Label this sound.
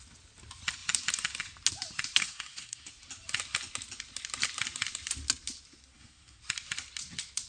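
airsoft gun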